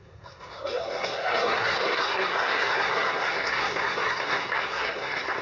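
Audience applauding: dense clapping that swells up about half a second in, holds, and dies away near the end.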